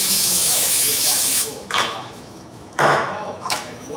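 PAM aerosol cooking spray hissing steadily as it is sprayed onto zucchini slices, stopping a little under one and a half seconds in. Then three short sharp knocks, the loudest about two and a half seconds in.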